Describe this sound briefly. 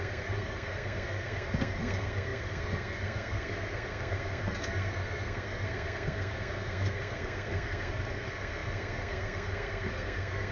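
Steady low mechanical hum, with a few light, irregularly spaced taps of a kitchen knife on a plastic cutting board as sausages are sliced.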